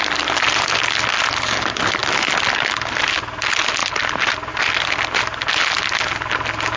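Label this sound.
plastic bag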